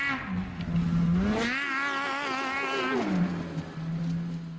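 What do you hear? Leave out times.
Snowmobile engine being ridden hard.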